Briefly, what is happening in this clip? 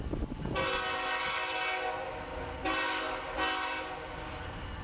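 Canadian Pacific freight locomotive's multi-chime air horn sounding for a road crossing: several long and short blasts.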